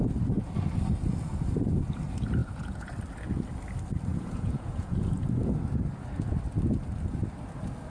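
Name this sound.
wind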